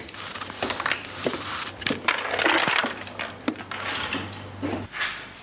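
A string of sharp clicks and knocks with rustling in between, over a low hum that stops a little after four and a half seconds in.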